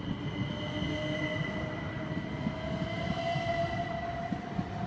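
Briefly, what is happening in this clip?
Class 375 Electrostar electric multiple unit gathering speed past the platform, its traction motors whining in a slowly rising pitch over rolling wheel noise.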